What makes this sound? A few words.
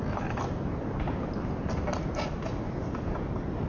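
plastic clips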